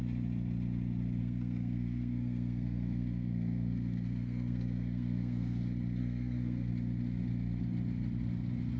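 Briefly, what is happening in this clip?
An engine idling steadily close by, a loud, even low hum that barely changes in pitch.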